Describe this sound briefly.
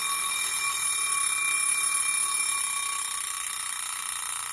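Mechanical wind-up alarm bell of a Europa folding travel alarm clock ringing.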